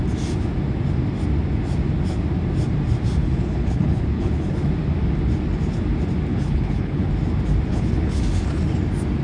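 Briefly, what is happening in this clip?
Wooden pencil sketching on sketchbook paper: many short strokes scratching across the page, over a steady low hum.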